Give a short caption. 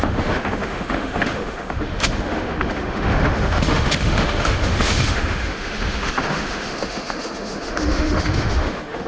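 Mountain bike clattering down a rocky technical trail, its tyres and frame rattling over stones, with a heavy low rumble and frequent sharp knocks.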